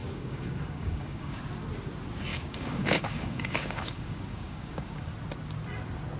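Raw chicken being cut on a boti, a curved blade on a foot stand. There are a few short cuts and scrapes of meat and bone against the blade, the loudest about three seconds in.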